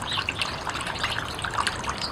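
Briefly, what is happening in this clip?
Water trickling and splashing over the stones of a small stone garden fountain, a steady patter of fine splashes.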